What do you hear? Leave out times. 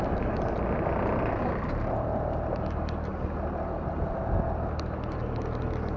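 A boat's engine running steadily, with the hiss of water and wind around the hull.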